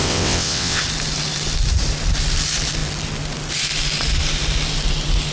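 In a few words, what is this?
frying pan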